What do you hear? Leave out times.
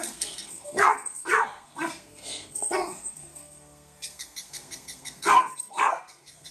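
Yorkshire terrier barking in a run of short, sharp barks.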